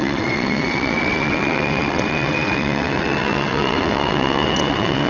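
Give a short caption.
Gulfstream business jet's twin Rolls-Royce BR710 turbofans running as it taxis, a steady jet rush with a whine.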